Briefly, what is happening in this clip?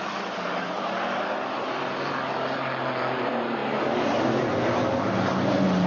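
Speedway race cars on a dirt oval, engines running hard the whole time, their pitch rising and falling as cars pass and back off for the turns.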